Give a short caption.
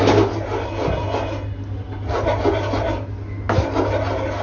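Metal spoon stirring vermicelli and milk in a steel pan: repeated irregular scrapes and knocks against the pan's bottom and sides, over a steady low hum.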